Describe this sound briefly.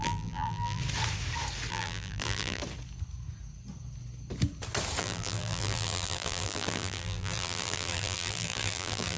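Machete chopping sugarcane stalks.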